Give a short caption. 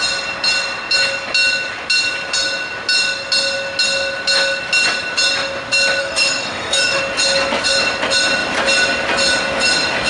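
Class 50 steam locomotive 50 2988 running slowly past.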